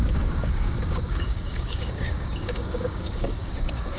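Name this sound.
brake shoes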